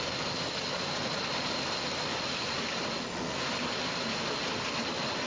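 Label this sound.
cane harvester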